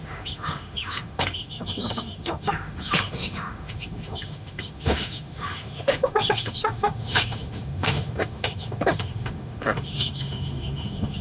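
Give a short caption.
Rhode Island Red hens clucking.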